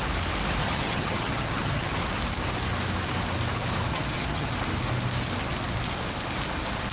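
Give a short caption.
Heavy rain pouring steadily onto a wet tiled patio and paving, an even, unbroken wash of drops.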